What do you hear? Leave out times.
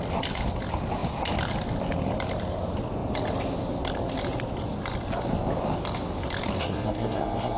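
Aerosol spray-paint cans hissing in short, repeated bursts against a brick wall, mixed with the crunch of feet shifting in snow.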